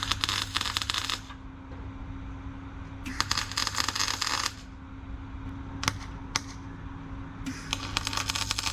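MIG welder laying three short welds on steel, each about a second and a half of crackling and spitting from the arc, with the machine's steady hum between them.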